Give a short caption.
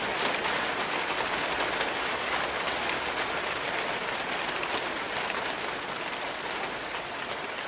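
Steady rain falling.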